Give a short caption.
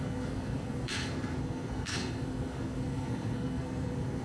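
Steady hum of the room's air handling.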